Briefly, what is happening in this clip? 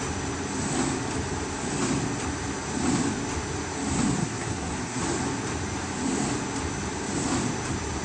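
QZ1300-2 paper sheet-cutting machine running steadily.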